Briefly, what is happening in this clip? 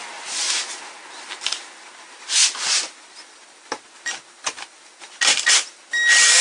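Cordless power screwdriver whirring in short bursts to back screws out of a power inverter's aluminium case.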